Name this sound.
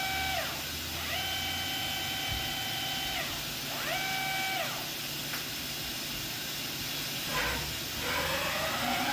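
CNC machining center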